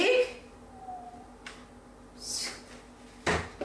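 A short vocal sound, then quiet with a faint click and a soft rustle, and a sharp single knock near the end as a cardboard box of markers is set down on a desk.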